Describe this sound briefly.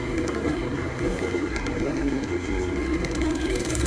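Wood lathe running with a steady hum while a turning tool cuts into a spinning spalted beech bowl, hollowing out its inside.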